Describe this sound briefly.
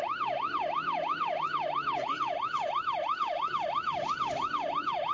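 Police siren in its fast yelp mode.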